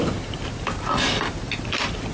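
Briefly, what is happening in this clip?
A person chewing a mouthful of food, faint and uneven, with a few small clicks.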